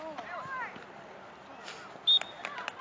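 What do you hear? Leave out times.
Voices shouting across an open soccer field.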